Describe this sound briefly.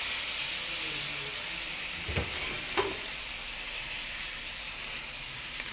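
Onions, tomatoes and raw chicken sizzling in hot oil in a kadai, a steady frying hiss that slowly fades. A few sharp knocks sound against the pan.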